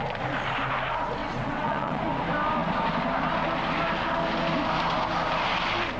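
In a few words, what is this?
skis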